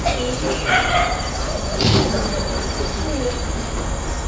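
A single sharp knock or bump about two seconds in, standing out over faint, indistinct background sounds.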